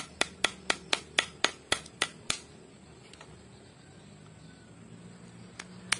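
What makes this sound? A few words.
knife tapping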